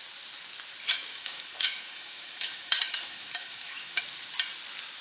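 Minced beef, onion and spices sizzling steadily in a frying pan, with a scattering of sharp clicks and taps as chopped green bell pepper goes in from a cutting board.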